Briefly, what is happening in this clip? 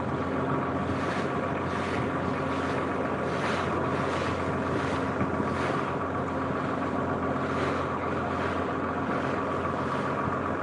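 A wooden river boat's engine running steadily under way, with water splashing along the hull.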